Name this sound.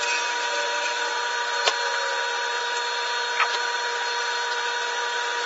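wood lathe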